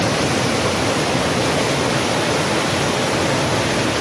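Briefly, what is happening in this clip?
Waterfall pouring down a steep rock face into a pool: a steady, even rush of falling water.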